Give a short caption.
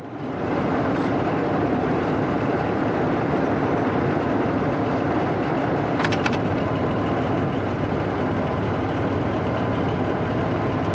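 Armoured vehicle's diesel engine running steadily, heard from on top of the hull.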